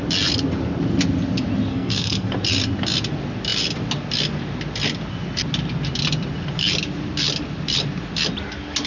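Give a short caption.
A wrench ratcheting as hydraulic hose fittings are snugged up.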